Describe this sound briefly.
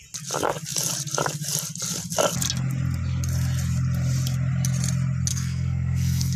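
Wet spice paste being ground on a sil-batta: gritty scraping and crunching strokes of the stone roller on the stone slab.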